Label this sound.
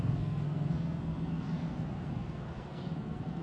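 traffic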